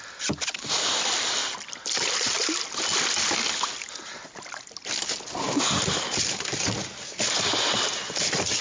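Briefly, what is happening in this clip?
Water splashing and sloshing in uneven bursts, with scattered knocks, as a hooked pike thrashes while being landed.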